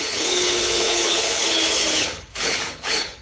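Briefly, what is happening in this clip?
Cordless drill driving a screw up through a metal ceiling strut into a rafter.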